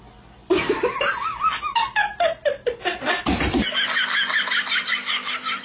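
A person laughing: a run of short 'ha' pulses falling in pitch, starting about half a second in and stopping abruptly about three and a half seconds in. After that comes a quicker, higher run of pulses over a steady hum.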